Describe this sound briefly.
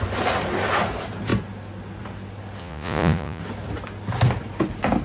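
Rustling of a deflated exercise ball being pulled free of a dried paper-mâché shell, with a few short knocks as the stiff shell is handled and tipped onto its side.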